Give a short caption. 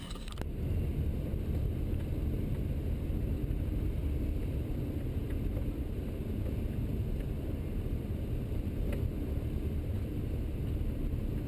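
A four-wheel-drive vehicle crawling over a rocky dirt trail, heard from inside the cab: steady engine and tyre rumble with a few small knocks and rattles.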